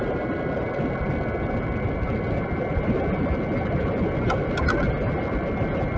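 Bafang BBS mid-drive electric bike motor whining steadily under way, over a rumble of road and wind noise, with a few sharp clicks about four and a half seconds in.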